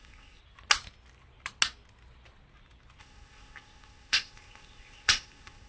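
Long-necked utility lighter's piezo igniter being clicked, six sharp clicks at irregular intervals, two of them in quick succession near two seconds in.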